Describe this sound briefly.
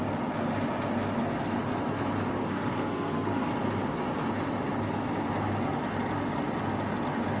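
Steady background hum and hiss of room tone, with a low drone and no distinct events.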